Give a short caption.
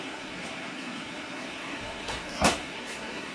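Samsung Eco Bubble front-loading washing machine during its colour wash cycle.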